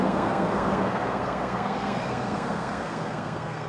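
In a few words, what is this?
truck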